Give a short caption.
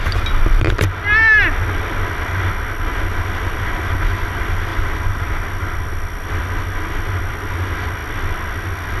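Wind rumbling over a bike-mounted action camera's microphone, with tyre noise on tarmac as a mountain bike rolls along a paved road.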